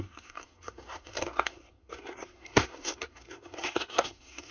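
Cardboard flat-rate mailing box being torn open by hand, with the paper packing inside rustling and crinkling: a run of short, uneven rips and scrapes.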